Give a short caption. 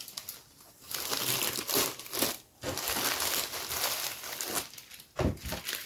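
Clear plastic poly bag crinkling and tearing as it is opened by hand and a T-shirt is pulled out. The sound comes in irregular bursts with several sharp, loud crackles.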